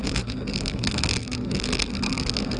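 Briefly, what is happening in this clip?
Mountain bike rolling over a loose gravel dirt road, picked up by a camera mounted on the bike: a steady loud rumble with frequent small rattles and knocks from the tyres on stones and the shaking frame.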